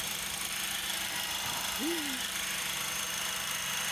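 2011 Honda Accord's four-cylinder engine, a K24 by the owner's guess, idling steadily under the open hood, with a brief rising-then-falling tone about one and a half seconds in.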